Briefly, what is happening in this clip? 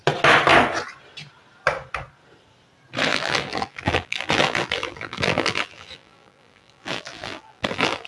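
Frozen green chutney cubes being taken out of a plastic ice-cube tray and put into a plastic zip-lock bag: irregular clicks and knocks from the cubes and tray.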